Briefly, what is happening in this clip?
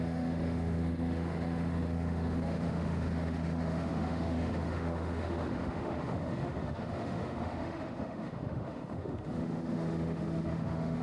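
Helicopter turbine engine and rotor running close by, a loud steady drone with a deep rotor beat.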